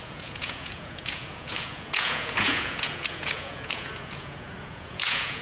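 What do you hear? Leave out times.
Sharp percussive slaps and thuds in an irregular pattern, some hits coming in quick clusters with a brief noisy tail, the kind made by hands slapping drumheads or bodies and feet striking stone paving.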